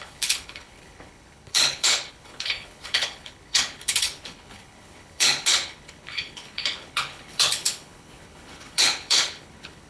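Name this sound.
torque wrench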